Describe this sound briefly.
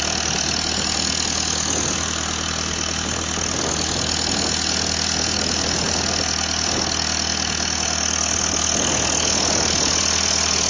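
An engine idling steadily with a constant low hum and a steady high whine above it, unchanged throughout.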